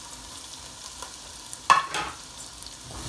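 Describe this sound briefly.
Finely chopped onion sizzling in hot oil in a non-stick pot while a silicone spatula stirs it.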